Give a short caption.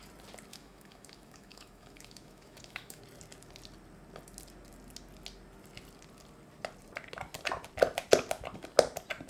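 Silicone spatula stirring soft cheese into cream in a glass bowl.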